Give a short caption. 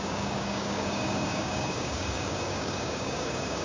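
Wallpaper-roll film sealing and packing machine running with a steady mechanical hum.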